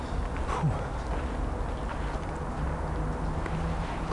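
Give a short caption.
A few footsteps and knocks on rubble over a steady low rumble of handheld-camera handling noise.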